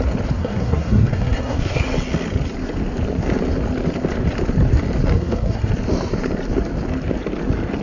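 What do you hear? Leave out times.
Mountain bike rolling fast over a dirt singletrack.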